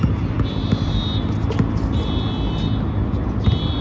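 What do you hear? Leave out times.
Basketball bouncing on an outdoor hard court.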